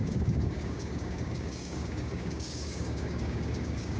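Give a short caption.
Freight train of oil tank wagons rolling past as it pulls away from a brief station stop.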